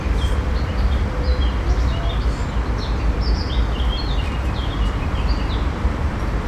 Prague, Czech Republic - children playground Na výtoni
Black bird, singing with my daughter and sound of street traffic
Prague-Prague, Czech Republic